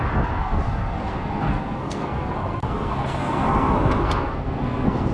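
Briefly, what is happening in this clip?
Wind and road noise from riding a road bike at speed along a highway.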